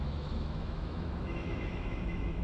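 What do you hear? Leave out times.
City street traffic: a steady rumble of car engines and tyres.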